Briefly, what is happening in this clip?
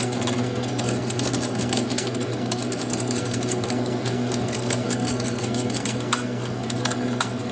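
Rapid, continuous scraping of a hand blade stripping peel off a potato, the peelings flicking into a stainless steel sink, over a steady electrical hum.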